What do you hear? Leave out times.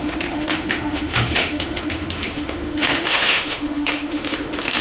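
Small paper sachets of dry yeast being shaken and flicked empty over a steel bowl: a run of light ticks and crinkles.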